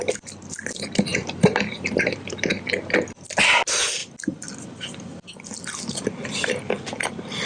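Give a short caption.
Close-miked chewing and biting of candy and gummies, with many small wet mouth clicks throughout.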